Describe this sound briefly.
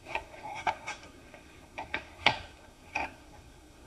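Steel plane iron in a roller honing guide being rubbed on 1500-grit sandpaper over glass. First come scattered short scrapes and taps.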